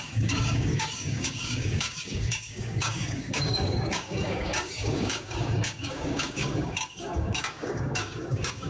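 A regular series of sharp knocks or taps, about two to three a second, over a steady low rumble.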